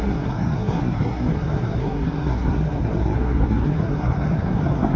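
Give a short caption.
Cruise ship Sirena's propulsion starting up to pull away from the berth.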